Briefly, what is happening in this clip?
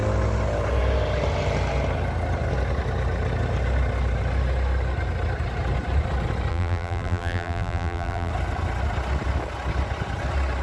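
2007 Suzuki Hayabusa's 1300 cc inline-four engine, just started.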